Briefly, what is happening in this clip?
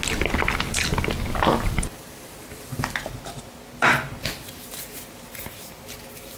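Close-miked hands squishing, pressing and kneading soft green modelling clay.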